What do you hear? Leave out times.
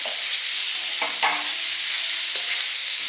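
Sliced button mushrooms and vegetables sizzling as they are stir-fried in a wok. A spatula keeps scraping and clacking against the pan.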